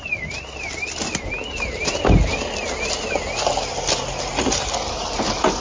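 A heavy dull thump about two seconds in and a sharp click near the end as a motorhome's bonnet is released and lifted open. Behind it runs a faint warbling tone that rises and falls about twice a second.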